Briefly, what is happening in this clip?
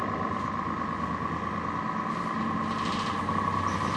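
Cummins ISL9 diesel engine of a NABI 40-SFW transit bus, heard from inside the bus, running steadily with a low hum.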